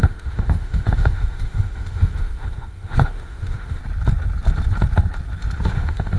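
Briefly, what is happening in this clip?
Mountain bike descending a rough dirt singletrack: heavy wind rumble on the handlebar camera's microphone, with the bike rattling and giving sharp knocks over bumps many times.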